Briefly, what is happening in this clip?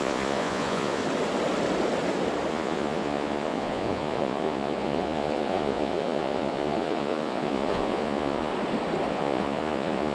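A shallow, rocky river rushing over stones in riffles and small rapids: a steady, loud rush of water.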